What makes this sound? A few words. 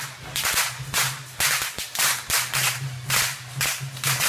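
whip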